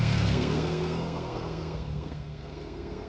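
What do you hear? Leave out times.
Motor scooter riding past close by.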